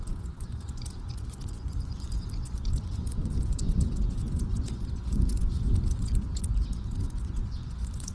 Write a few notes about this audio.
The recording was made immediately after the ligtning storm using a custom pair of binaural microphones.